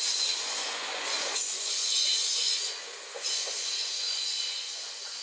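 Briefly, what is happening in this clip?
KiHa 47 diesel railcar set passing slowly close by on a curve, its wheels squealing with several high, steady tones.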